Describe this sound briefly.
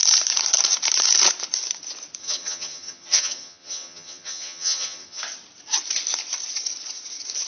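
Foil Pokémon trading card booster pack being crinkled and torn open.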